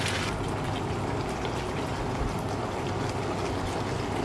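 Vegetables in tomato sauce sizzling and bubbling in a hot pan, a steady fine crackling hiss. It is a little louder for the first half-second as the green beans are tipped in, then settles.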